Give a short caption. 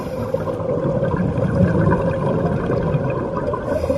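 Scuba diver breathing through a regulator underwater: a short hiss on each inhale.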